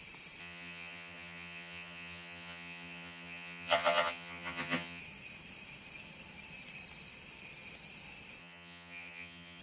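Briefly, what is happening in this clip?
Portable butane canister stove burning steadily under a kettle, with scattered sharp clicks.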